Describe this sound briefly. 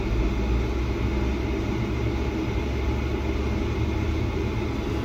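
Elegoo resin 3D printer running: a steady low mechanical hum as the Z-axis motor moves the build plate down into the resin vat.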